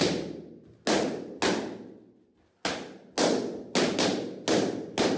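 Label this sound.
balloon pop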